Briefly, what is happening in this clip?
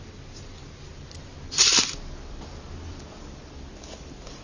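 Small plastic clicks and knocks from handling a toy transforming motorbike-robot model.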